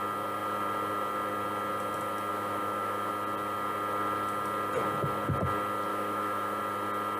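Steady electrical hum with several fixed whining tones, the background of a desktop screen-recording microphone. About five seconds in come four short soft clicks or knocks close together.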